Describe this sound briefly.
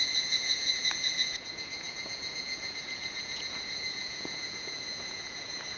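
An insect trilling steadily.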